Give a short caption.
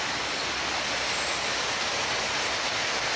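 Heavy rain falling steadily: a dense, even hiss of rain that does not let up.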